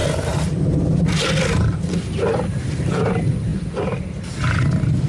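Lion roaring: a series of about six heavy grunting roars, coming closer together toward the end.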